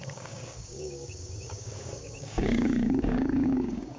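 A Stegosaurus gives one loud, low, wavering call about two and a half seconds in, lasting over a second, over faint background chirping.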